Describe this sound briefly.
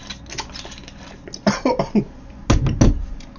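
Clinks and small knocks of a glass cup and liquor bottle being handled.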